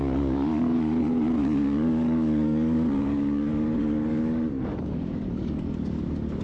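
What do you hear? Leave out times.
KTM 500 EXC single-cylinder four-stroke dirt bike engine at race pace, revving up and dropping back again and again as the rider works through the gears.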